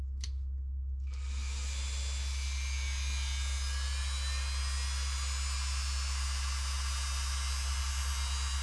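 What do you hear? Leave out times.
Dremel 3000 rotary tool switched on: two clicks of its switch.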